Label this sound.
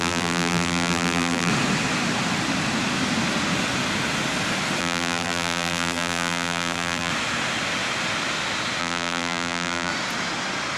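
jet airliner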